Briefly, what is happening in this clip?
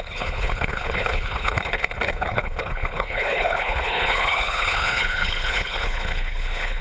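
Onboard sound of a Traxxas Bandit 1/10-scale RC buggy with a brushless motor driving fast over dirt: motor and gear whine mixed with loud tyre, gravel and chassis rattle.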